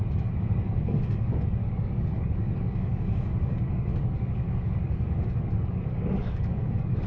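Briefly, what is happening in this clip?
Meitetsu 1200 series electric train running at speed, heard from inside the passenger car: a steady low rumble of wheels on rail with scattered clicks.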